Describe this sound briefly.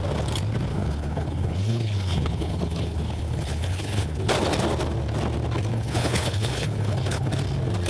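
Demolition derby car's engine revving up and down, heard from inside the cab.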